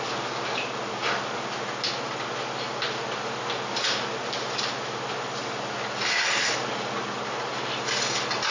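Scattered small clicks, taps and brief rustles of hands handling computer parts and fittings, with a louder half-second rustle about two-thirds of the way through and a quick cluster of clicks near the end.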